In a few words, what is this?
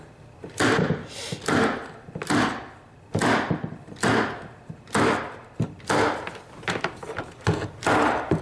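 staple gun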